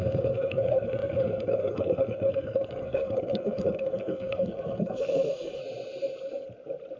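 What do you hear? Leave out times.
Underwater sound around scuba divers: a steady hum.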